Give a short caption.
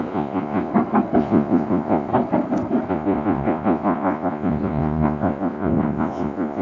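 Steam locomotive hauling the Jacobite train, chuffing in a rapid, even rhythm as it works up the line.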